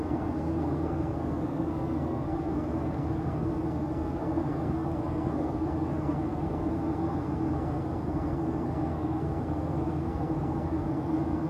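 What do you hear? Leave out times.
Boeing 737-800's CFM56-7B turbofan engines heard inside the passenger cabin in flight: a steady droning hum with several held tones over a low rumble, the buzzsaw tone of the fans at high thrust.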